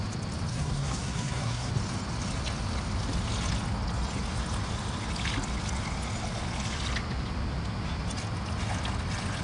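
Liquid trickling steadily from a plastic jug through a funnel into a lawnmower's filler, with a few faint light ticks.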